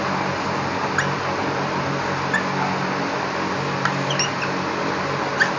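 Marker pen squeaking on a whiteboard in several short, high chirps as lines are drawn, over a steady background hiss and low hum.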